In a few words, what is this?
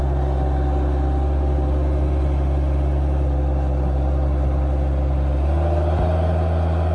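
skid steer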